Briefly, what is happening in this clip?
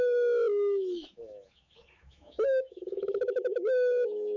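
A dove cooing in repeated phrases.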